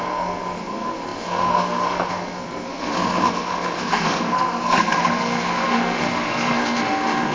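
Jack LaLanne Power Juicer's electric motor running with a steady whine. From about two and a half seconds in, a rougher crackling grind joins it as spinach is fed in and shredded.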